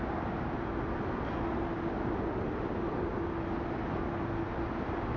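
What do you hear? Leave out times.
Jet airliner engines running: a loud, steady rushing noise with a constant low hum.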